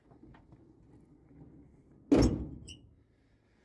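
The hood of a 1968 Dodge Charger being shut, with faint handling noise and small clicks first, then one loud slam a little past halfway that rings briefly as it dies away.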